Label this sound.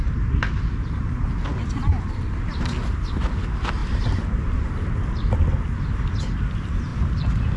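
outdoor ambience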